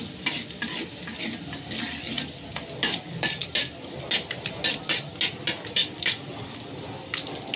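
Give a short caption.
Sliced garlic sizzling in hot cooking oil in a pan while a spatula stirs it, scraping and clacking against the pan.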